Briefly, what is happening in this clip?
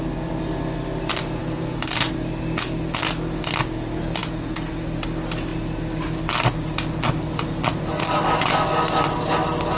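Electric arc welding.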